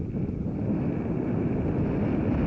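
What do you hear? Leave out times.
Steady, loud rumble of a vehicle on the move, with wind buffeting the microphone.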